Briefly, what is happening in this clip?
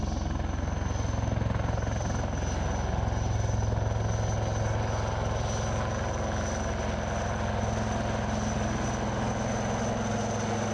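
HAL Dhruv twin-turboshaft army helicopter flying past.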